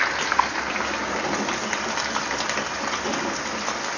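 Finely chopped onions sizzling in hot oil in a kadai as they are tipped in: a steady sizzle with many small scattered crackles.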